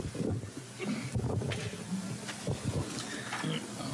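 A desk gooseneck microphone being gripped and adjusted by hand, heard through that same microphone as a run of irregular bumps, rubs and scrapes.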